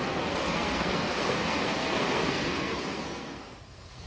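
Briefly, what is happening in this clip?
Passenger carriages of a steam-hauled train rolling past, their wheels running on the rails in a steady, dense rolling noise.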